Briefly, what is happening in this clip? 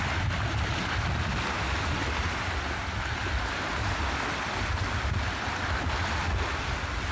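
Small waves breaking and washing up on a gravel shore, with gusty wind rumbling on the microphone.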